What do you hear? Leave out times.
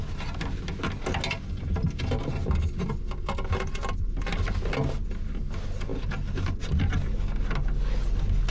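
Stiff insulated electrical wires being handled and pushed into a metal breaker box.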